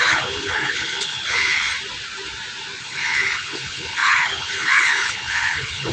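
Crows cawing again and again: a string of short, harsh caws, roughly one every half second to second, with a break of about a second and a half early on.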